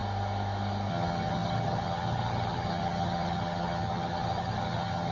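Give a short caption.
Steady low hum with a faint higher steady tone above it, unchanging throughout; dabbing solder paste onto the board makes no sound that stands out.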